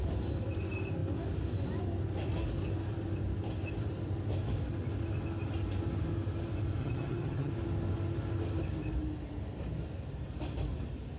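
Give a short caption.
KiHa52 diesel railcar heard from the driver's cab: its DMH17 diesel engines run under power with a steady drone over wheel and rail noise, with occasional clicks from the track.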